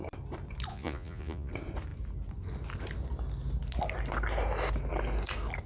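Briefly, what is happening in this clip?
Close-miked chewing and biting of a man eating rice with beefsteak and bopis by hand: steady wet chewing broken by frequent sharp mouth clicks and crunches.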